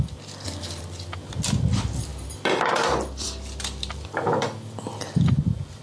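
Several separate knocks and clinks of a kitchen knife and a foil-lined stainless steel roasting tray as rosemary sprigs are pushed into a leg of lamb, with rustling of the aluminium foil lining.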